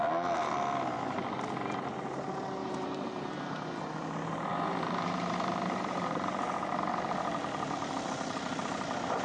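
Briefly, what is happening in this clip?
Engine and propeller of a radio-controlled 3D aerobatic model plane.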